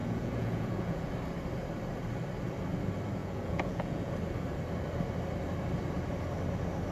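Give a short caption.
Engine and tyre noise inside the cabin of a four-wheel-drive vehicle driving along firm beach sand. The engine note steps in pitch a few times.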